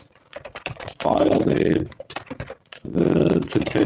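Typing on a computer keyboard: short runs of key clicks, with a voice speaking briefly between them.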